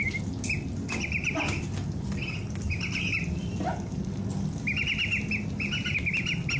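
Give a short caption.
White ducklings peeping in quick runs of short, buzzy calls, on and off throughout, while they peck at a piece of watermelon held out by hand. A few sharp clicks sound among the calls.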